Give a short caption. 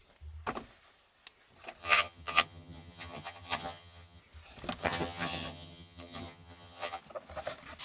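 Kitchen paper and a wet wipe rubbed over a frying pan and other dishes to clean them, a scratchy wiping that comes and goes in strokes, with light knocks of cookware now and then.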